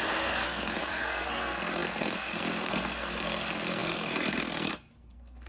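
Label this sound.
power tool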